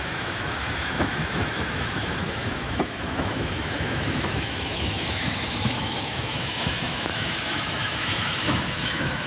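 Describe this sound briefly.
Steam locomotive at work: a steady hiss of steam with rail clatter and scattered knocks.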